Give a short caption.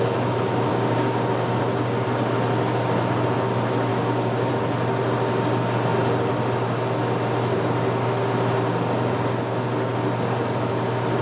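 Steady mechanical hum of a running horizontal boring mill and its rotary phase converter, with a deep low hum and a faint steady whine above it, unchanging throughout.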